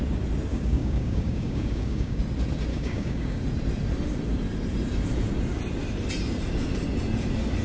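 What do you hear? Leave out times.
Double-stack intermodal container cars rolling past on the rails: a steady low rumble of steel wheels with occasional clacks and a few brief, faint wheel squeals.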